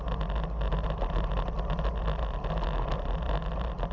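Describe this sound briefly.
Steady rush of wind over the microphone mixed with tyre hum on a rough chip-seal road, from a bicycle riding at race speed in a pack of cyclists.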